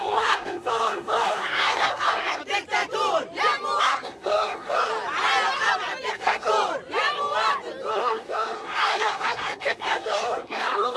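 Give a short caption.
A loud crowd of protesters shouting slogans together, many voices overlapping without a break.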